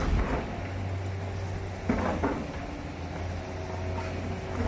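High-reach demolition excavator running with a steady low engine hum while its crusher jaws break concrete from a building, with a sudden crunch about one and a half seconds in and a louder one near the end.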